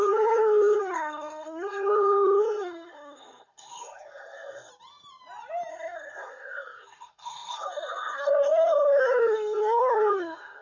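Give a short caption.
A dog howling in about four long, loud bouts, each sliding down in pitch. Between them come fainter, higher howls from his old howling video playing on a laptop.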